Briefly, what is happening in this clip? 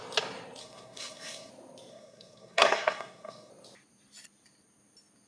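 A metal baking sheet of cookies being taken out of the oven. A steady hum carries clinks and scrapes.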